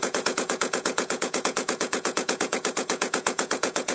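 Russian PM1910 Maxim machine gun, chambered in 7.62x54R, firing one long continuous burst at about eight or nine shots a second.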